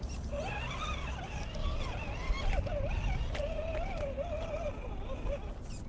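A 1/10-scale RC rock crawler's electric motor and gears whining as it creeps over boulders, the pitch wavering up and down as the throttle is worked, with a couple of light knocks from the chassis and tyres on rock. A low rumble of wind sits under it.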